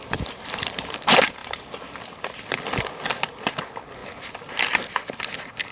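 Rustling and light clicks of clothing, sling and rifle as the rifle is handled and pushed out, with no shots fired. A louder brush of rustle about one and a half seconds in, and another cluster of rustles near the end.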